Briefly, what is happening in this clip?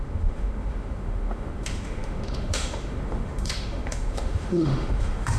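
Wet mouth sounds of eating soft amala with ewedu and gbegiri soup by hand: squishy smacks and chews scattered through.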